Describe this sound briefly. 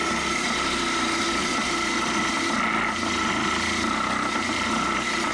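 Milwaukee 12-volt compact reciprocating saw with a wood-cutting blade, running steadily as it cuts through wood paneling.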